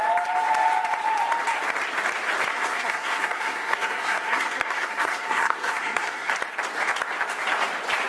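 Audience applauding steadily, with a brief high held tone over the first second or so.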